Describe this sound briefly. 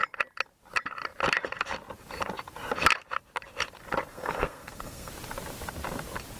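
Handling noise from a helmet camera as it is picked up and rubs against a firefighter's turnout coat.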